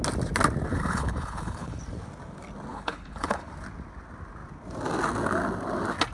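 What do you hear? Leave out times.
Skateboard wheels rolling on rough asphalt, with repeated sharp tail pops and landing slaps, and stretches of the board grinding along a low flatbar during frontside noseslide attempts.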